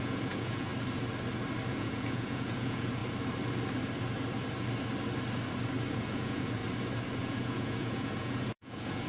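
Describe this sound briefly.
Steady mechanical hum throughout, with a few light clicks of a spoon and a wooden spatula against a stainless steel pot as a simmering stew is stirred.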